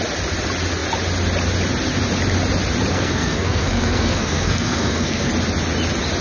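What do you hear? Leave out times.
Shallow river water flowing and rippling over stones close by: a steady rush of moving water.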